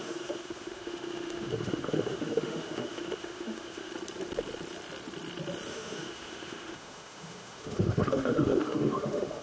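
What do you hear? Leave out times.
Underwater scuba diver's exhaled bubbles gurgling from the regulator in bursts.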